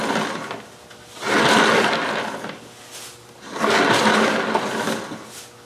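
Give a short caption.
Paint-pouring spinner turned by hand under a heavy canvas board.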